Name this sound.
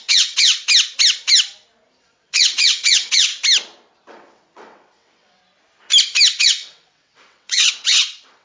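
parakeet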